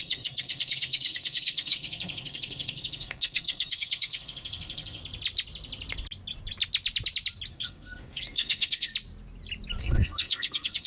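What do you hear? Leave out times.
Ciblek, a prinia, singing its rapid drilling trill ('ngebren').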